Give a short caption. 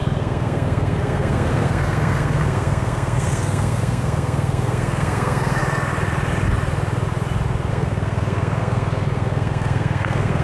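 Steady low engine hum and road noise of a motorbike riding through street traffic, with other motorbikes and cars around it.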